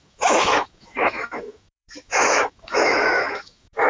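A person's breathy, unvoiced sounds close to the microphone: four short noisy bursts, the first and loudest about half a second in.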